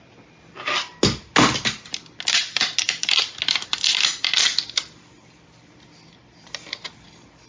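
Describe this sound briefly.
3D-printed PLA support being pried and snapped off a printed part.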